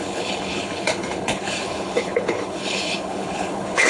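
A few light clinks of kitchen utensils and pans, the clearest two about a second and one and a half seconds in, over the soft steady hiss of a pan of marmalade simmering.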